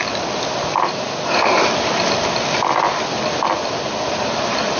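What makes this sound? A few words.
outdoor ambience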